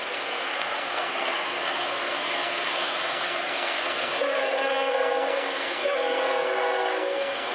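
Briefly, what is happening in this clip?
CSX diesel freight train sounding its locomotive horn as it comes through.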